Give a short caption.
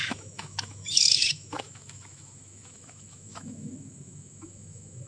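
Oriental magpie-robin (kacer) giving four short harsh rasping calls in quick succession.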